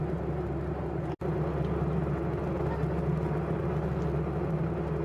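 Steady airliner cabin drone in flight: jet engine and airflow noise. It cuts out for a split second about a second in.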